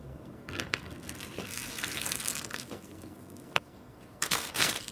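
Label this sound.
plastic bag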